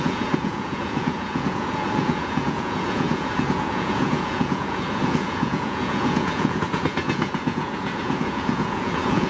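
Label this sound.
diesel train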